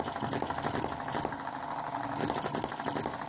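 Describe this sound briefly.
Miniature petrol hit-and-miss model engine running, firing as a stream of sharp, irregular pops with brief gaps where it coasts between firings; the owner finds it short of power.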